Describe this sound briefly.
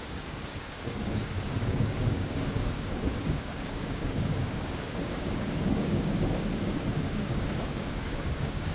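Steady heavy rain with rolling thunder.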